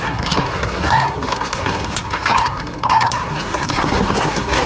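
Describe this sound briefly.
Drink cans being fed by hand into a TOMRA reverse vending machine.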